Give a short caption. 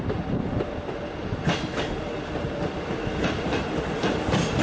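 ScotRail Class 158 diesel multiple unit passing close by: a steady rumble, with its wheels clicking over rail joints.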